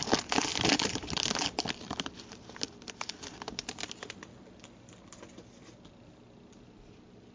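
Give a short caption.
Foil wrapper of a Panini Totally Certified hockey card pack being torn open and crinkled.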